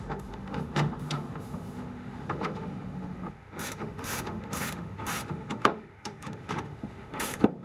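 A run of sharp metallic clicks and clacks as a metal bracket is worked by hand against the truck bed's tonneau cover rail. The clicks come about every half second around the middle.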